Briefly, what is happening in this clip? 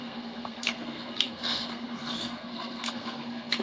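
Close-up eating sounds: wet chewing and mouth clicks, with fingers squishing rice and curry on a metal plate. A steady low hum runs underneath.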